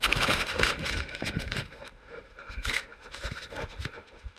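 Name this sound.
dog movement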